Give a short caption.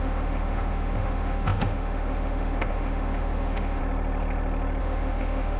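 John Deere 1025R sub-compact tractor's three-cylinder diesel engine running steadily at an even speed.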